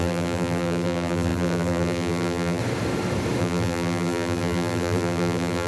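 Ship's air-conditioning compressor running, a steady machinery drone with several steady low hum tones over a broad hiss.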